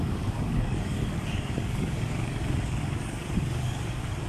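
Heavy diesel vehicle engines running, a steady low rumble, as a lorry drives slowly in.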